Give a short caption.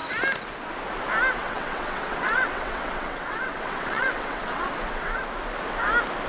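Waterfowl honking.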